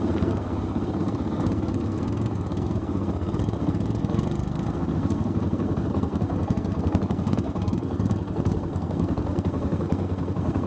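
Honda TRX350 FourTrax ATV's single-cylinder four-stroke engine running steadily close to the handlebar-mounted microphone.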